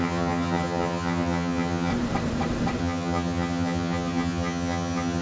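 Floppy disk drive ticking faintly and evenly, about five ticks a second, over a steady low hum, as the read head steps from track to track while a file loads.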